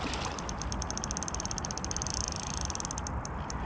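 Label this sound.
fishing reel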